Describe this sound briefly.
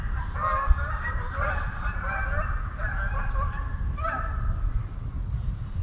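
A flock of wild geese honking, many calls overlapping.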